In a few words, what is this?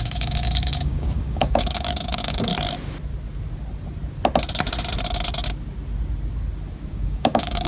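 servo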